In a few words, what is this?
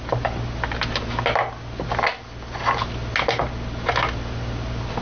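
fishing reel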